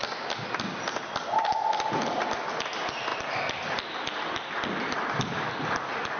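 Table tennis balls clicking sharply off tables and bats, many irregular clicks from rallies on several tables in a large hall. A short steady squeak sounds about a second in.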